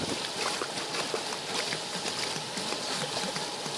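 Pool water splashing and sloshing as a pug puppy paddles its legs, held at the surface, with a run of small splashes over a steady wash of water noise.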